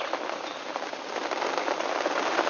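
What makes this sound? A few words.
rain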